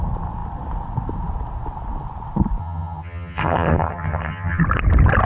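Underwater camera-housing sound: a steady low rumble of water with a faint hum, which cuts off about three seconds in. It gives way to loud, irregular splashing and gurgling of water and bubbles as the camera comes up close under the surface.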